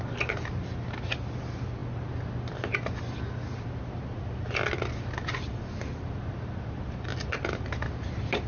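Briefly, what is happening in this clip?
Stiff printed cardstock cards being handled and turned by hand: a dozen or so short, crisp paper snaps and rustles at irregular intervals, some in quick pairs.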